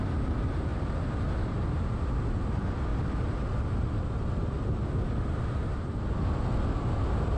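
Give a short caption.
Steady road and wind noise from a vehicle driving at highway speed, with wind rumbling on the microphone.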